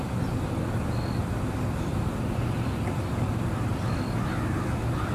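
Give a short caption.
A few faint bird calls, such as crow caws, over a steady low outdoor rumble.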